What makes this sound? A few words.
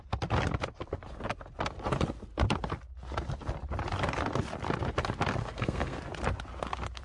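paper bag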